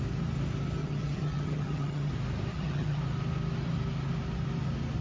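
A steady low hum of background noise, unchanging throughout, with a faint high thin tone above it.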